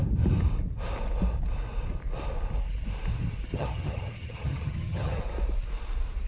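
Mountain bike rolling fast down a dirt singletrack: tyres on dirt and loose stones and the bike rattling over bumps in irregular clicks and knocks, over steady wind rumble on the bike-mounted camera's microphone.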